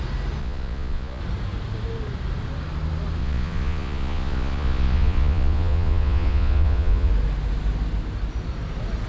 paris, quai de la megisserie, traffic
dense traffic on midday around a place for a monument
cityscapes international - sicaila ambiences and topographic field recordings